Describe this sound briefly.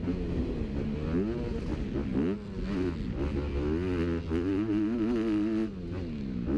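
Motocross dirt bike engines racing, revving up and down continually, the pitch climbing and dropping again and again with throttle and gear changes.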